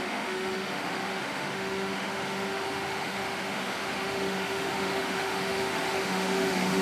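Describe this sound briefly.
Class 158 diesel multiple unit departing.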